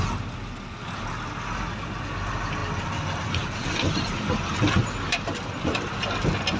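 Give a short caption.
Truck engine idling, heard from inside the cab.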